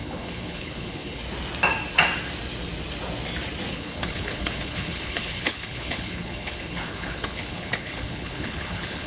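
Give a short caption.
Vegetables sizzling on a hot iron griddle while two metal spatulas scrape, tap and click against the plate as they are tossed.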